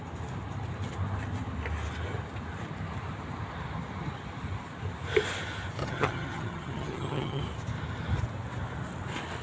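PVC downpipe being pushed into a freshly glued socket fitting, giving two short sharp knocks about a second apart half way through, over a steady low rumble.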